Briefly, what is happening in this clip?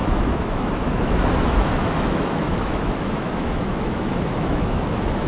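Mediterranean surf washing onto the beach in a steady, unbroken noise, with wind rumbling on the microphone.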